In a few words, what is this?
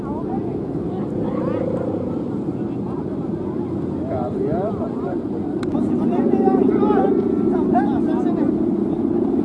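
kite hummer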